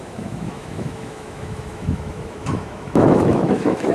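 Wind buffeting the microphone as a low rumble, with a faint steady hum underneath. About three seconds in it gives way abruptly to louder noise from a crowd of people outdoors.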